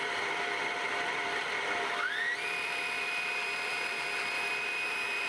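Shark Rocket corded handheld vacuum running with its motorised floor-nozzle brushroll spinning in the air: a steady whine on the slow hard-floor setting. About two seconds in it is switched to the faster carpet setting, and the whine glides up to a higher pitch as the motor kicks in.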